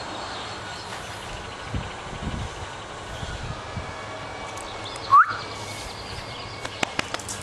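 A small dog, a Miniature Schnauzer, gives one short rising whine about five seconds in, over a steady low hum, with a few light clicks near the end.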